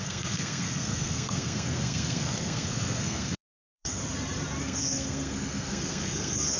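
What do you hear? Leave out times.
Outdoor ambience: a steady low rumble of distant traffic.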